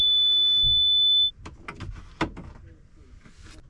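An RV power inverter's alarm gives one long, loud, high-pitched beep that cuts off suddenly about one and a half seconds in, as power to the system is being disconnected. Scattered clicks and knocks of wiring being handled follow.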